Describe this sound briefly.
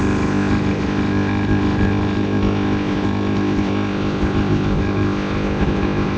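150 cc single-cylinder motorcycle engine held at a steady high speed with the throttle locked open, its pitch barely changing, under heavy wind rumble on the helmet-mounted microphone.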